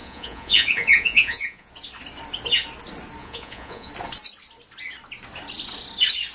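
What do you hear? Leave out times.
Birds chirping.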